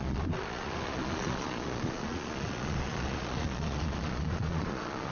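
Road traffic: a slow line of cars passing close by, engines and tyres making a low rumble. It is louder in the first half second, then steadier and lower.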